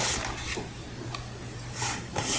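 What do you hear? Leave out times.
US one-dollar bills, worn cotton-linen currency paper, rustling and snapping as they are slid one by one off a hand-held stack.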